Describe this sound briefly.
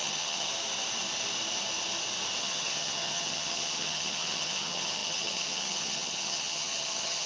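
2001 C.R. Onsrud 3-axis CNC router running with a steady high-pitched whine and hiss while its gantry travels toward the tool changer.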